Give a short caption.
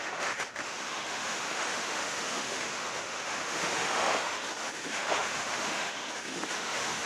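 Skis hissing and scraping over packed piste snow during a downhill run, mixed with wind rushing over a helmet-mounted camera's microphone.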